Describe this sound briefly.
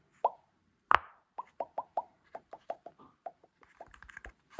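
Round silicone pop-it fidget toy, its bubbles pushed through one after another by fingers.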